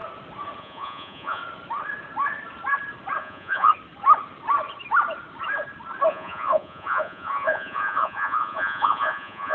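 A pack of hunting hounds baying: short, overlapping yelps from several dogs at once, sparse at first and coming thick and fast from about one and a half seconds in.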